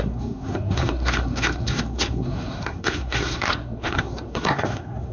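A deck of tarot cards being shuffled by hand: a quick, irregular run of card clicks and slaps that stops about four and a half seconds in.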